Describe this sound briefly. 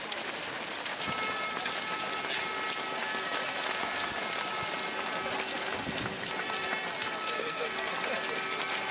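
Footsteps of a large crowd of runners on a wet asphalt road, with indistinct voices of runners and spectators.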